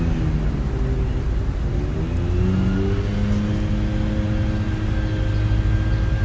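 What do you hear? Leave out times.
A motor vehicle's engine running with a low rumble.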